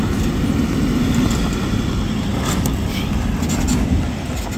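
Land Rover Discovery's engine pulling steadily as the 4x4 climbs a loose gravel and rock slope, its tyres crunching over stones, with a few sharp clicks of stones about halfway through.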